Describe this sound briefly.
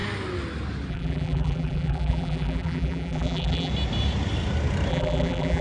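Volkswagen Vento with a loud aftermarket exhaust accelerating.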